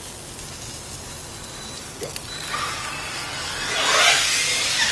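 A road vehicle driving past: its tyre and engine noise swells to a peak about four seconds in and drops away near the end.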